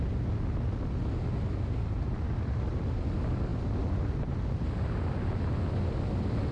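Wind rushing over a wing-mounted camera on a Velocity canard aircraft in flight, mixed with the aircraft's engine and propeller. The rush changes with airspeed as the aircraft oscillates in pitch hands-off, turning brighter about four and a half seconds in.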